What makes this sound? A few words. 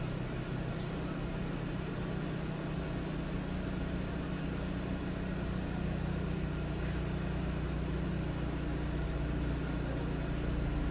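mechanical hum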